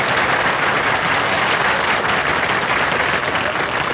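Studio audience applauding, a dense, steady clapping of many hands.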